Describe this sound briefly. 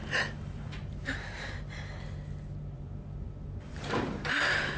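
A woman breathing in short, ragged breaths and gasping.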